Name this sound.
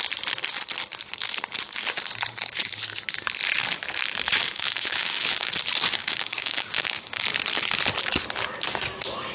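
foil wrapper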